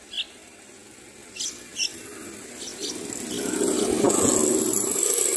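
Yellow-vented bulbul nestlings begging at the nest: a few short high squeaks, then about three seconds in a longer run of thin, high begging calls over rustling of twigs and leaves, with one sharp click midway.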